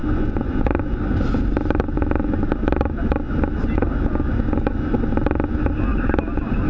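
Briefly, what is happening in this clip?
Boeing 737 flight-deck noise at takeoff and initial climb: a loud, continuous rush of engine and airflow noise.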